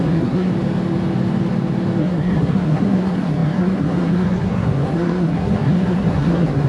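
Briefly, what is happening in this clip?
Twin Detroit Diesel 12V-71T two-stroke diesel engines of a Wabco 333FT motor scraper running hard, heard from inside the cab.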